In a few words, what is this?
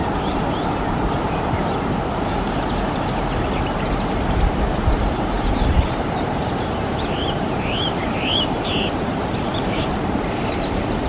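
fish splash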